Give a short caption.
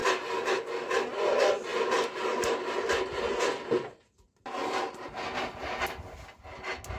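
Maize kernels roasting in a rope-hung metal roasting box over a fire, shaken by its handle: a dense rattling and scraping of the kernels against the metal, with many small clicks.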